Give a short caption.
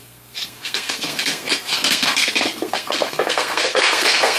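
Pot-bellied pig running back and forth on a hardwood floor, her hooves clicking rapidly, mixed with her quick grunting "cuacuacua" noises.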